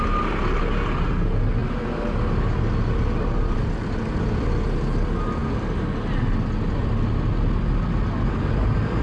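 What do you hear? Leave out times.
Open-top double-decker bus driving through a village street, its engine running steadily with road noise, heard from the open top deck.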